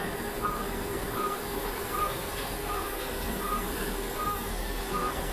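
Operating-room patient monitor beeping at one steady pitch, about once every three-quarters of a second (about 80 a minute, the pulse-oximeter heartbeat tone), over a steady hum of theatre equipment.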